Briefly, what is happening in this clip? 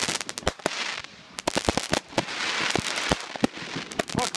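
Fireworks display.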